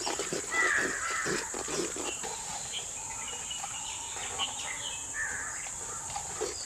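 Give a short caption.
A steady high-pitched insect drone with scattered bird chirps.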